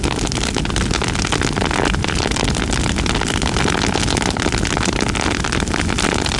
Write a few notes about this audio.
A bonfire of burning laurel branches and leaves which burn well even when green. Recorded with a Mix Pre 6 II and 2 Sennheiser MKH 8020s.